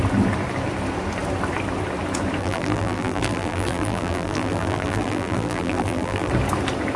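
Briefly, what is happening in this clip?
Thick curry gravy boiling in a kadai: scattered small pops of bursting bubbles over a steady low hiss.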